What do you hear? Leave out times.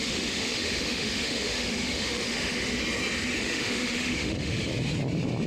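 A train of wagons loaded with long steel rails rolling past at close range: a continuous rumble and clatter of wheels on the track.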